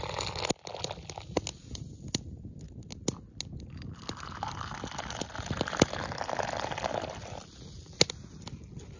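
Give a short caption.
Wood campfire crackling and popping.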